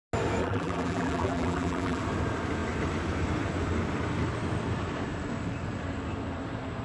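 Diesel commuter train running: a steady low engine drone under rail noise, starting abruptly about a third of a second in.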